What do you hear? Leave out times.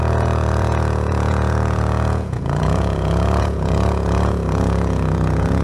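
Cruiser motorcycle engine held at high revs while its rear tyre spins in a smoky burnout.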